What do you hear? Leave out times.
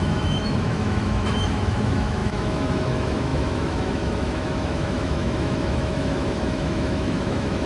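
Steady drone of running bakery machinery: a low, even hum with a noisy rush over it, unbroken throughout.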